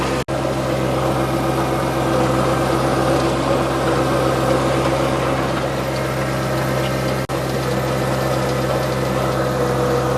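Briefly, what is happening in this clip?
John Deere 1025R compact tractor's three-cylinder diesel engine running steadily under load as it pushes a front-mounted land leveler across gravel, with a few brief dropouts.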